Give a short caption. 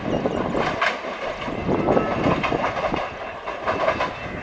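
Passenger train coaches rolling away on the rails, the wheels clattering steadily over joints and points, with a few sharp metallic clicks.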